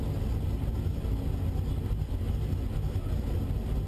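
V8 of a Chevrolet IROC Camaro, a 383 cubic-inch engine with Holley HP EFI, idling steadily with a low, even note, heard from inside the cabin.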